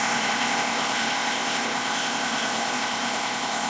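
KitchenAid stand mixer motor running at a steady speed, its beater churning hot water in the stainless steel bowl: an even electric hum holding one constant pitch.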